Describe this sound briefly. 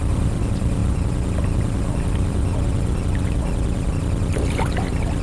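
Water sounds around an inflatable kayak on a calm river: a steady low noise with faint drips and trickles.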